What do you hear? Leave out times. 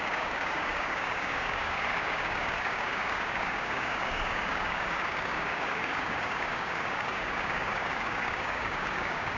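Concert audience applauding steadily.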